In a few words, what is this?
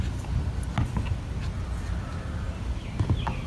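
bird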